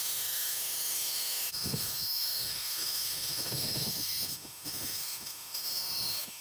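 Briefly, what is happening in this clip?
Angle grinder cutting lengthways through a metal repair panel for a VW T4 sliding-door sill, trimming off a surplus lip. It runs as long stretches of harsh cutting noise over the motor's whine.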